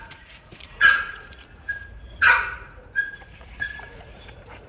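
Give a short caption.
A dog giving short high-pitched yelping whines.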